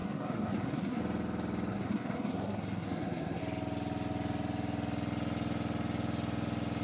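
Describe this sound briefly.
Small engine of a motorized outrigger boat running steadily.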